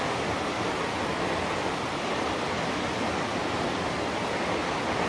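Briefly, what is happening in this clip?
Shomyo Falls, a 350 m waterfall, and the rocky stream below it: a steady, unbroken rush of falling and running water.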